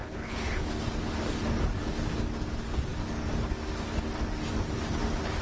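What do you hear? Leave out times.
Motorboat under way: its engine runs at a steady hum while water rushes along the hull and wind buffets the microphone.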